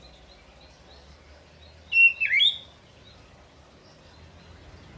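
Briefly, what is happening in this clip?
Oriental magpie-robin (kacer) singing.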